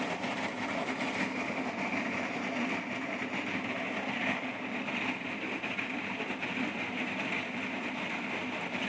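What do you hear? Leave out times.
Marais micro trenching machine sawing a narrow slot into the road surface for fiber optic microduct, its cutting wheel grinding steadily through the pavement under water spray.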